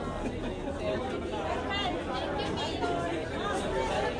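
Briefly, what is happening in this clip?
Indistinct chatter of many people talking at once.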